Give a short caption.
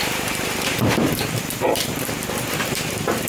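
Wood fire crackling in an open hearth, with a few sharp knocks and clunks of cast-iron cookware being handled.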